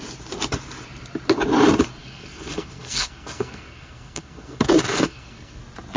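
A cardboard box being handled: a few short bursts of rustling and scraping, a second or so apart, over quiet room tone.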